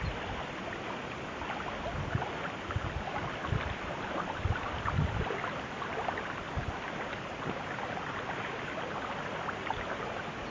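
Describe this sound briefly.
A mountain creek flowing over shallow gravel riffles, a steady hiss of running water.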